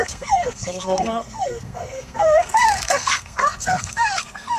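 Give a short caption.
A dog whining and yipping in a rapid string of short, high-pitched cries, many of them falling in pitch.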